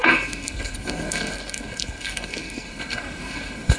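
Cutlery on plates while grilled fish is broken apart and served: a sharp clink less than half a second in and another near the end, with faint scraping and ticks in between.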